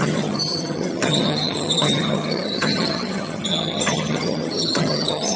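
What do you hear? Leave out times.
Basketball bouncing on a hardwood gym floor.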